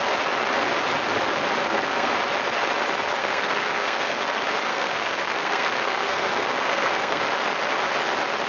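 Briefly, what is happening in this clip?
Rain pouring steadily in a storm, an even hiss with no letup.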